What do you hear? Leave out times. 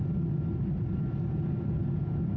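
Cabin noise of a Boeing 777-200ER climbing after takeoff, heard from a window seat over the wing: a loud, steady, low rumble of the engines and rushing air, with a faint steady whine above it.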